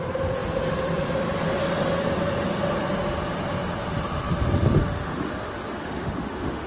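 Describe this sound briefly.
Toyo Rapid Railway 2000 series electric train accelerating out of an underground station: a traction motor whine rising slowly in pitch over the rumble of wheels on rail.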